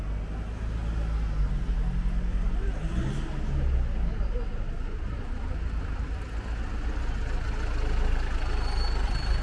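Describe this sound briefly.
Town street ambience.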